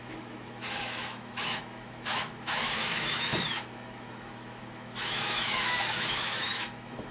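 Cordless drill/driver running in a few short bursts, then two longer runs, as screws are driven to mount a cabinet door hinge.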